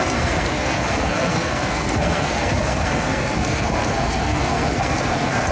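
Steady rushing of the fast-flowing Ganges river current.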